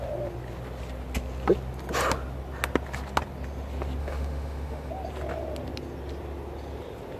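A dove cooing in two short phrases, one near the start and one about five seconds in. Between them come a handful of sharp knocks and rustles as sweet potato roots are handled in loose soil.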